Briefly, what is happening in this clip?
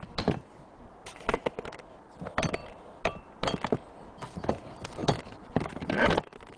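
Irregular metallic clinks, clicks and knocks as an antique Willcox & Gibbs hand-crank sewing machine is handled and turned over.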